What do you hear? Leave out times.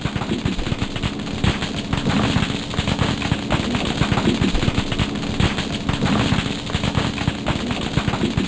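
Chorus of thousands of snapping shrimp: a dense, steady crackle of countless sharp snaps. Each snap is the collapse of a cavitation bubble shot from a shrimp's oversized snapper claw.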